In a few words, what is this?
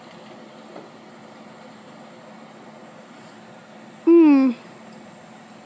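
call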